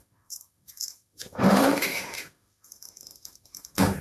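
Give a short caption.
Old black plastic stripe decal being scraped and picked off a painted car hood with fingernails and a small metal scraper: irregular scratchy scrapes and small tearing sounds in short bursts, with clicks between. The stripe is stubborn and comes away in small pieces.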